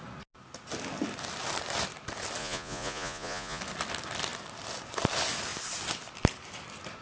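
Tissue-paper wrapping crinkling and rustling as it is lifted and unwrapped from a boxed mirror dashcam. Two sharp clicks come near the end, the second the loudest.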